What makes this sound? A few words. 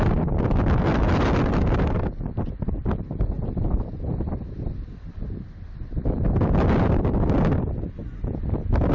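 wind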